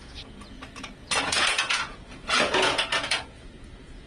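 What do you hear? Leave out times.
Handling noise from working on a Montech XR PC case and its cables: scattered light clicks and rustles.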